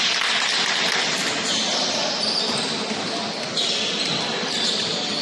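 A basketball bouncing several times on a hardwood gym floor in the first second or so, each bounce ringing in the large hall, over indistinct voices.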